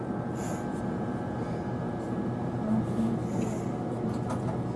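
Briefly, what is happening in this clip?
Steady hum inside a Nagasaki Electric Tramway 3000-class tram standing still, its onboard equipment running.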